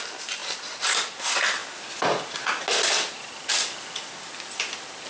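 Small cardboard box of a Make-Up Eraser cloth being opened by hand and the cloth pulled out: a run of short rustling and scraping handling noises, busiest in the middle.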